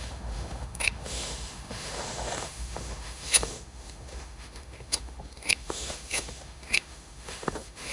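Scissors snipping through mushroom stems: a string of short snips, roughly one every second, with one louder snip about three and a half seconds in.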